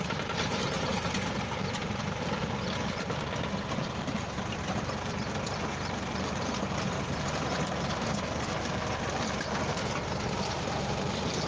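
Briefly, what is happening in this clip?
Small compact tractor's engine running steadily under load as it pulls a rear-mounted implement through the soil.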